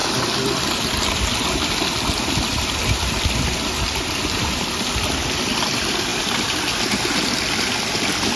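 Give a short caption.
Water running steadily from a small cascade into a pool, splashing and trickling, with a low rumble underneath.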